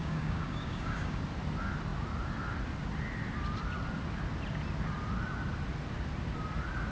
a sunny afternoon in ambang botanic, some birds, some cars, some wind